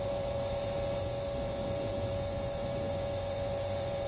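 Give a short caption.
Align T-Rex 470L electric RC helicopter in flight, heard from a camera mounted on its frame: the brushless motor and gear drive give a steady, loud whine of several fixed tones over the hum of the spinning rotor.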